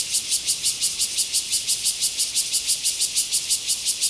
長虹橋, Fengbin Township - Cicadas sound
Cicadas sound, Traffic Sound
Zoom H2n MS +XY